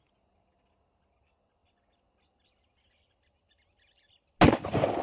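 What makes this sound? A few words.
revolver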